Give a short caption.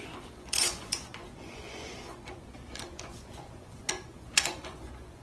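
Socket ratchet clicking in short, irregular bursts as the crankshaft bolt is turned to press the harmonic balancer onto the crankshaft.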